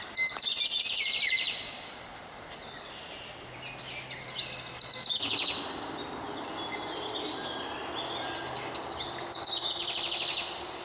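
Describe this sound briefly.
Songbirds singing.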